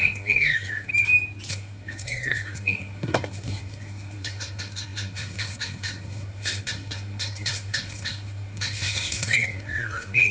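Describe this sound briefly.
Pet birds whistling short calls that glide up and down, again and again, with sharp clicks and flutters in between, over a steady low hum.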